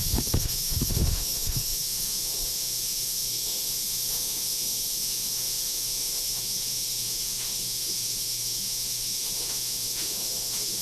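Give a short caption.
Steady hiss of compressed air from a spray-in bedliner spray gun and its air line.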